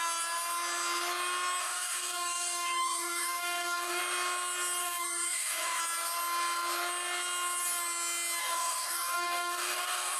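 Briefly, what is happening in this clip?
A rotary tool on a homemade copy mill running at a steady high whine while its bit cuts a spinning wooden lure blank.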